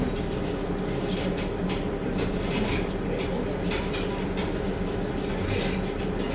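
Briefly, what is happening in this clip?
Inside a Tenryu Hamanako Railroad diesel railcar running along the line: a steady engine hum under the rumble of the wheels on the rails.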